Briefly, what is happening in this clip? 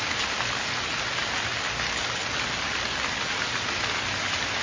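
Steady rain falling on dense leafy foliage: an even, unbroken hiss that neither builds nor eases.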